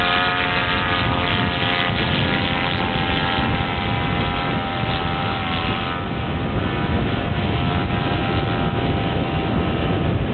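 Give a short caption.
Radio-controlled scale model aircraft engine buzzing in flight.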